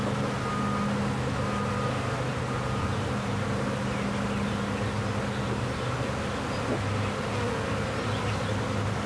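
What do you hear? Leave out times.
A swarm of honey bees buzzing around a top bar hive into which they have just been dumped, a steady, continuous hum from many bees.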